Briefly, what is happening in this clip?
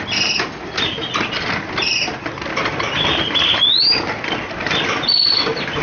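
Caged finches chirping and giving short rising whistle notes, mixed with the flutter of wings and small knocks and rustles as the birds hop about the cages. The calls come in scattered bursts.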